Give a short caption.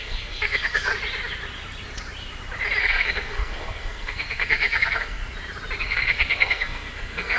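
A chorus of frogs calling from the water.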